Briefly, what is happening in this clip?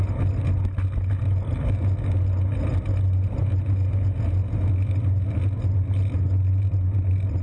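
Steady low rumble of wind buffeting and road vibration on a seat-post-mounted GoPro Hero 2 as the bicycle rides over city pavement, with a faint constant high tone above it.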